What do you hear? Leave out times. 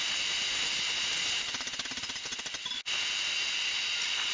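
Hand hammer striking a hot 5160 steel bowie blade on an anvil, in quick runs of blows.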